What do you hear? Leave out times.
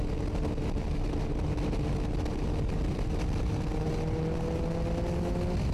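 Motorcycle engine running at road speed under heavy wind noise on a helmet microphone.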